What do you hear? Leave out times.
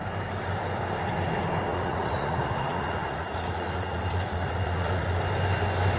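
Irish Rail 071 class diesel locomotive's EMD 12-645 two-stroke V12 engine running as it hauls a train of tank wagons slowly through the yard.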